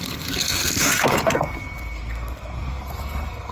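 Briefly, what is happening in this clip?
Toy monster truck's plastic wheels rolled back and forth through wet paint on paper, a run of short scrapes and rustles, after a few light clicks as the toys are handled.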